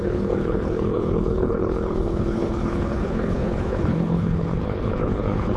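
Yamaha Mio Fazzio's 125cc single-overhead-cam engine at full throttle as the scooter accelerates toward its top speed, a steady high-revving drone that holds its pitch while speed rises. Heavy wind rumble on the mic underneath.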